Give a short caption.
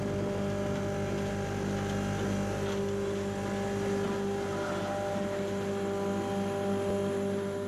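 Industrial straw-shredding plant running.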